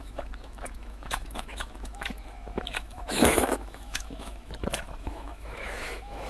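Close-miked eating sounds: noodles slurped into the mouth at the start, then wet chewing with many small mouth clicks. A louder noisy burst comes a little past halfway, and another near the end.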